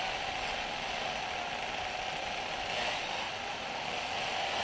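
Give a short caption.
A grid of small pocket bike engines idling together in a dense, high buzz, with riders blipping the throttles in short rising revs in the later part.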